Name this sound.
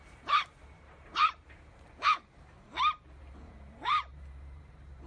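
puppy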